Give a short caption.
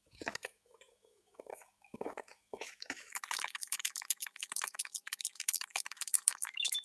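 Close-miked chewing of rice and tempeh eaten by hand: irregular wet mouth clicks and crunches.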